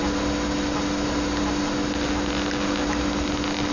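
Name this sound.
electrical hum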